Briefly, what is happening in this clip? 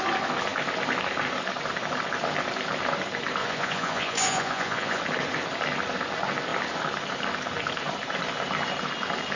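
Hot oil in a kadhai sizzling and bubbling steadily as breadcrumb-coated bread kachoris deep-fry.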